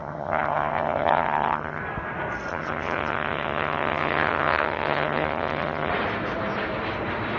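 Blue Angels F/A-18 jet flying past overhead: a loud, steady rush of jet engine noise with a whine that falls slowly in pitch as it goes by.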